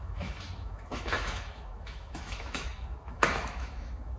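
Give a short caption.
Footsteps and scuffs on a floor strewn with plaster and wood debris in an abandoned house.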